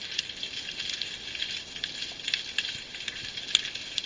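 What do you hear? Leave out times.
Underwater sound picked up by a diver's camera.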